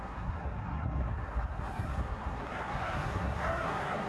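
Audi Q8 TFSI e plug-in hybrid SUV driving along at speed: a steady rumble of the moving car on the road, with the hiss rising a little near the end.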